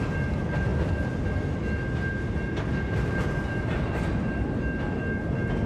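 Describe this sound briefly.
A freight train's wagons rolling past close by: a steady rumble of steel wheels on the rails, with repeated clicks as the wheels cross the rail joints, and a steady high ringing tone over it.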